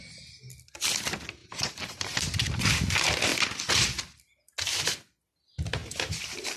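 Paper rustling and shuffling as notebook pages and loose sheets are handled, in three rough stretches with short gaps between them.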